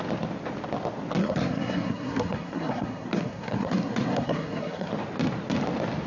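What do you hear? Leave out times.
Aerial fireworks shells bursting.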